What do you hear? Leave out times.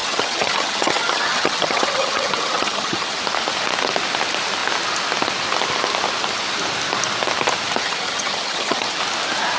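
Rain falling on wet concrete.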